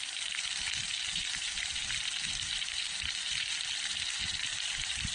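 Water jet hissing as it sprays under pressure from the top of an irrigation standpipe, a steady spattering spray noise with irregular low thumps underneath.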